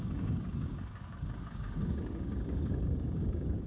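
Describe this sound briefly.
Wind buffeting the microphone.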